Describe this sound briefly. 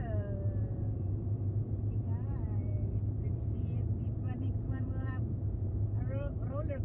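Steady low rumble of a car's road and engine noise at highway speed, heard inside the cabin, with short bits of voices now and then.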